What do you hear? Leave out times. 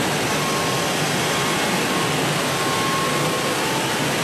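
Multi-head automatic granite polishing machine running: a steady rush of water spraying and streaming over the slabs and belt, mixed with the even drone of the machine.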